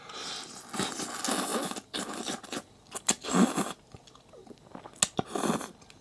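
A person slurping ramen noodle soup, sucking noodles up from the bowl in several irregular slurps with chewing between them.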